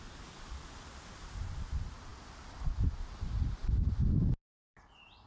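Wind buffeting a clip-on microphone with rustling leaves, the low rumbling gusts growing stronger in the second half. The sound cuts off suddenly near the end, then faint bird chirps come in over quieter background.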